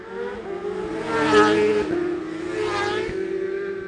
Jacksons Ln, Scarborough, UK - olivers mount road racing ... 2021 ...
bob smith spring cup ... 600cc group B practice ... luhd pm-01 mics to zoom h5 ...